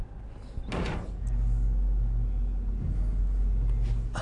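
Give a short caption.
Footsteps and knocks on the metal cab steps and floor of a steam locomotive.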